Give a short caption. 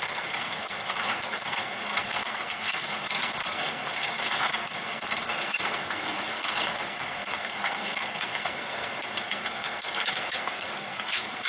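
Hands working inside an opened fluorescent ceiling fixture, moving its wiring and sheet-metal parts: irregular sharp clicks and metal rattles, with a few louder clacks.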